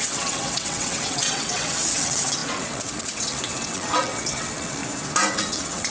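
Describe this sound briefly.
Hot oil in an iron kadhai sizzling steadily as it heats for deep-frying.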